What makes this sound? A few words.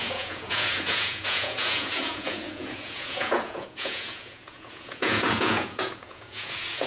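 ladle stirring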